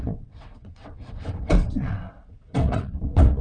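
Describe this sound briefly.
Irregular knocks, bumps and scraping of a timber and aluminium caravan roof-hatch frame being worked loose and pulled down out of its ceiling opening by hand.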